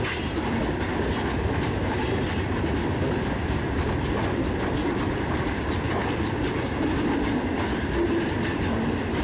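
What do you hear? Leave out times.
A freight train of railway tank cars rolling past close by. The steel wheels on the rails make a loud, steady noise.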